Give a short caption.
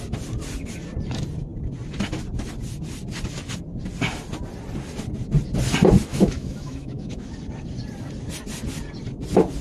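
Wet paintbrush bristles scrubbing rust converter onto a corrugated galvanized iron roof sheet: a run of short scratchy brush strokes.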